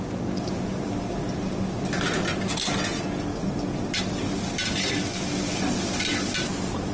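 Steady hum of commercial kitchen equipment, with a few short bursts of crinkly hiss over it.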